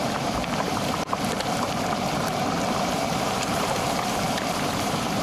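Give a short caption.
Hot oil in a turkey fryer pot bubbling and sizzling steadily as a whole turkey is lowered in, with small pops where water on the bird meets the oil.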